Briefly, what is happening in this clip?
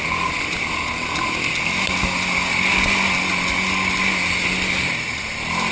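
ATV engine running steadily as the quad rides a rough dirt trail, its note easing off and picking up again with the throttle.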